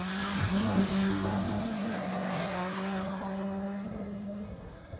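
Classic Lada rally car's engine held at high revs as it slides past close by on a snowy loose-surface stage, with a hiss of tyres and thrown snow; loudest about half a second in, then easing off and stopping shortly before the end.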